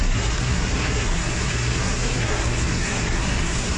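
Cabin noise inside an MTR East Rail line R-Train electric multiple unit slowing as it arrives at a platform: a steady low rumble from the running gear, with a faint whine that slowly drops in pitch.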